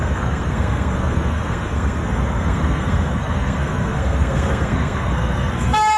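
Steady road-traffic rumble of idling and passing vehicles, then a vehicle horn sounding once, loud and steady, for under a second near the end.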